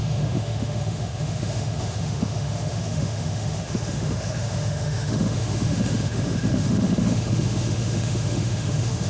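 Holden VE Commodore SS-V's 6.0-litre V8 idling after a cold start, heard at the tailpipes of its aftermarket APC stainless steel exhaust. It comes down from the start-up flare just as it begins, then runs at a steady, deep idle with a small swell about six and a half seconds in.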